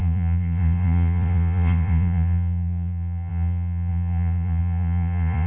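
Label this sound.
race truck engine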